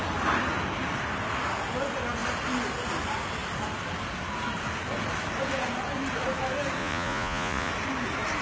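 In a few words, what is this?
wind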